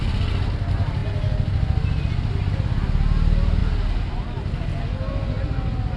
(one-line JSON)
{"title": "Saundatti, Near Khadi Kendra, Between temple and market", "date": "2011-02-19 19:12:00", "description": "India, Karnataka, Temple, Market, cow, Bell, Binaural", "latitude": "15.77", "longitude": "75.11", "altitude": "672", "timezone": "Asia/Kolkata"}